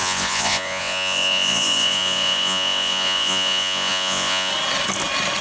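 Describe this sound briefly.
Electric hand mixer beating egg yolks and sugar in a stainless steel bowl.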